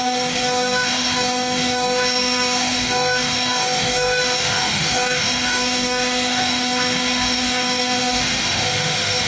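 CNC router spindle running with its end mill cutting wood: a steady high whine of several constant tones over the hiss of the cut. The sound cuts off abruptly near the end.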